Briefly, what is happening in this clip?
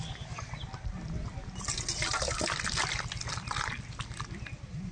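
Thick chicken curry being ladled and poured out of a wok into a steel bowl.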